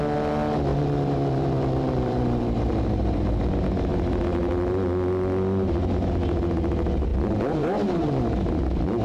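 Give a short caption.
Sportbike engine heard from on board, loud and close, its revs rising and falling several times as it picks its way through traffic.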